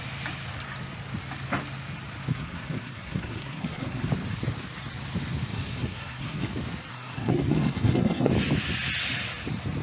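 Railway cars rolling past on the track: a steady low rumble and hum with occasional sharp clicks from the wheels. About seven and a half seconds in, a louder rush of noise lasts about two seconds.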